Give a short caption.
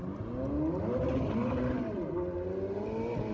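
Ferrari sports-car engines pulling away and accelerating hard, the revs climbing in several runs and dropping back at each upshift.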